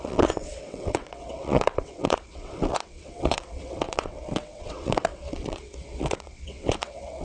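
Raw rice grains crunched between the teeth in close-up chewing: a steady run of sharp, irregular cracks, a few each second.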